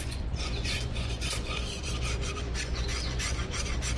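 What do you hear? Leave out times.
Knife blade shaving and scraping bark off a green strawberry guava stick in quick, repeated strokes.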